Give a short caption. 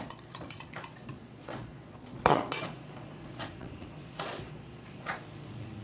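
An egg being whisked with a fork in a bowl.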